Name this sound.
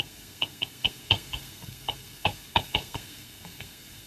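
stylus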